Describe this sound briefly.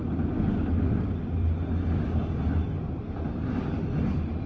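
Enclosed autorack freight cars rolling past on steel wheels: a steady low rumble with frequent clicks of the wheels over the rail joints.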